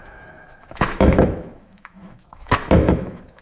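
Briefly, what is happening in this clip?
A large European lobster being handled and killed with a knife on a glass chopping board: irregular clusters of sharp knocks and cracks as its shell and claws hit the board and the blade goes through its head.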